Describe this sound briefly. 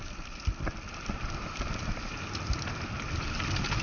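Mountain bike riding down a rough dirt and leaf-covered singletrack. The tyres crunch over dirt and leaves, with frequent knocks and rattles as the bike hits bumps.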